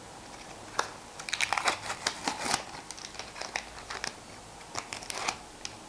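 A trading-card packet's wrapper being torn open and crinkled by hand: a sharp snap about a second in, then a flurry of crackles for a couple of seconds, with a few smaller crinkles later.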